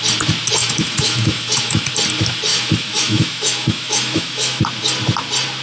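Keys clicking irregularly as a name is typed on a computer keyboard, then two louder single clicks about four and a half seconds in.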